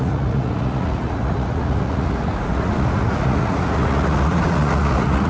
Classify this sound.
Soundscapes > Urban